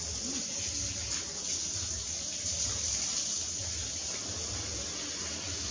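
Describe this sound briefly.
Steady rushing noise with a low rumble underneath, even in level throughout.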